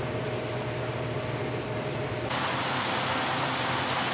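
John Deere combine harvester running while it harvests corn: a steady machine drone with a low hum and a faint whine, heard from inside the cab. About two and a half seconds in it switches abruptly to a brighter, hissier rush of the combine working, heard from outside.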